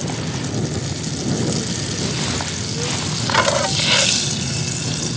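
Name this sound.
frying butter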